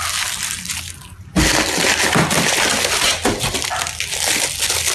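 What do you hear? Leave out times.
Black plastic wrapping crinkling and rustling as it is handled and pulled out of a styrofoam box.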